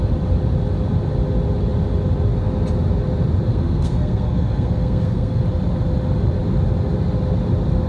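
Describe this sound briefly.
Airliner cabin noise heard from a window seat: a steady roar of jet engines and airflow, with a faint steady hum running through it.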